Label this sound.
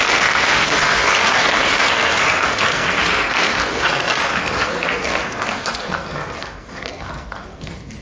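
applause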